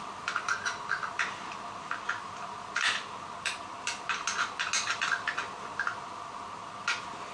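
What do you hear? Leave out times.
Irregular sharp clicks of a pole chainsaw's chain links rattling against the guide bar as the chain is worked around it by hand to seat it on the bar and sprocket.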